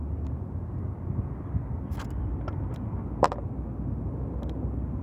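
Steady low outdoor rumble with a few light clicks and one sharper snap about three seconds in, from hands twisting open a ripe fruit.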